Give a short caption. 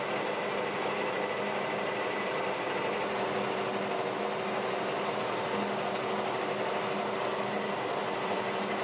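Metal lathe running steadily, with a constant machine hum and whine, while a 5/16-inch twist drill in the tailstock chuck drills into a spinning bronze part: the tap hole for a 3/8-16 thread.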